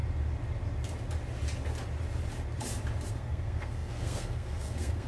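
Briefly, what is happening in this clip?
A steady low hum.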